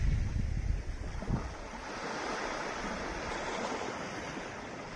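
Small waves washing up onto a sandy beach and running back, a hiss of surf. It is louder with low rumbling for the first second and a half, then settles to a softer, steady wash.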